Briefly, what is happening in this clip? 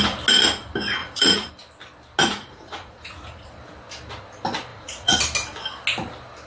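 Metal spoons and chopsticks clinking and tapping against ceramic bowls and a plate while eating.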